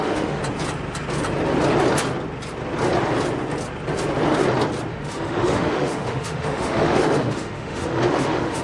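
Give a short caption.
New Holland small square baler running off the tractor's PTO.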